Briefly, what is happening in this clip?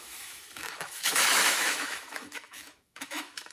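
Hands handling and rubbing filled rubber balloons and cutting into one with scissors.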